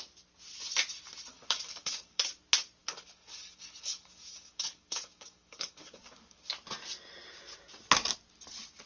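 Tarot cards being handled and slid against each other: a string of soft clicks and rustles, with a louder knock near the end.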